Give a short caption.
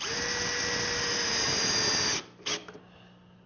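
Cordless drill/driver driving a screw into a wooden hold-down block.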